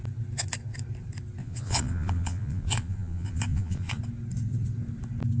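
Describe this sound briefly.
Scattered small sharp clicks and taps as an iPhone logic board is seated in a new housing and its parts are pressed and worked with a metal tool, over a steady low hum.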